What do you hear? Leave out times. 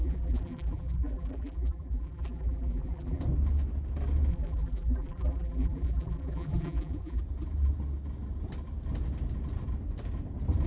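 Interior sound of a moving Setra S 416 UL Business coach: a steady low diesel engine and drivetrain rumble with road noise and small rattles from the cabin fittings.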